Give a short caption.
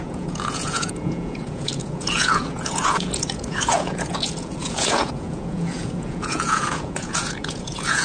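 Close-miked biting and chewing of gem-shaped crystal jelly candy: crisp, crackling crunches of its sugar crust come in irregular bursts, with quieter stretches of chewing between.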